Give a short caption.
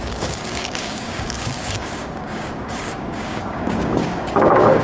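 Handling noises of painting prep and work: a plastic wrapper and disposable plastic gloves rustling and crinkling, and a paintbrush rubbing across wooden boards, with a few louder, irregular scrapes.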